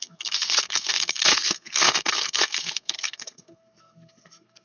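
Foil wrapper of a hockey card pack being torn open and crinkled in the hands: a dense run of rapid crinkles that stops about three and a half seconds in, followed by a few faint ticks.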